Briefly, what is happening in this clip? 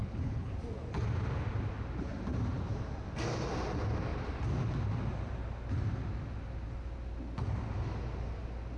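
A basketball being dribbled on a court, bounce after bounce, in runs with short breaks between them.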